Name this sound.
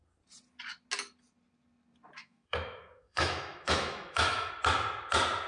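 wood knocking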